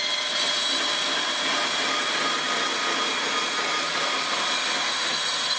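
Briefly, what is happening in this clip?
Makita PB002G 40V cordless band saw with a coarse 10-tooth blade running and cutting through a large plastic pipe.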